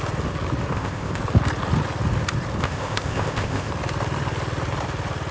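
Motorbike engine running steadily while riding slowly over a gravel dirt road, with tyres crunching and loose stones clicking a few times.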